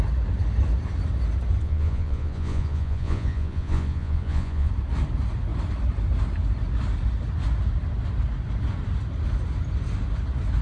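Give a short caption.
Norfolk Southern Triple Crown RoadRailer train rolling past, its highway trailers riding on rail bogies: a steady heavy rumble of steel wheels on rail, with scattered clicks as the wheels cross rail joints.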